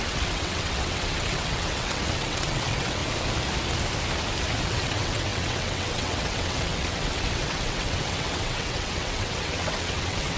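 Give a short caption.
Steady rain falling, an even hiss of drops with a low rumble underneath.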